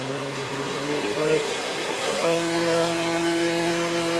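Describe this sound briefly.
Countertop blender switching on with a sudden start and running steadily, blending thick banana and oat-flour pancake batter.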